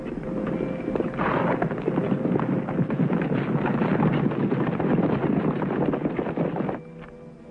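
Hoofbeats of a band of horses ridden past at speed, a dense clatter that swells from about a second in and cuts off suddenly about a second before the end.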